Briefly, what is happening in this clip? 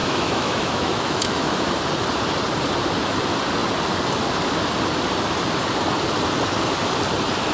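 Small mountain stream rushing over rocks and little cascades, a steady, unbroken wash of water.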